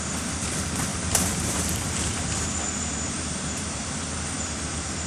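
Steady running noise of a city bus heard from inside the cabin: a low engine hum under an even hiss of road noise. Near the end the hiss cuts off suddenly, leaving the low hum.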